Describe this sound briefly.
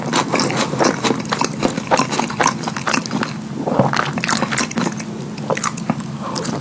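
Close-miked wet chewing and lip-smacking of a mouthful of sauce-drenched burger, with many small squelches and clicks throughout. A faint steady hum runs underneath.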